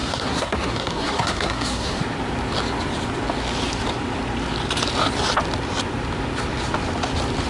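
Scattered light rustles and small clicks of handling, over a faint steady background hum.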